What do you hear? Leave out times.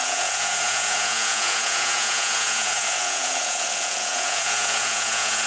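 Two-stroke glow engine of a Tamiya TGX 1/8-scale nitro RC car running with its wheels off the ground: a high, buzzing idle revved up and back down in short blips several times.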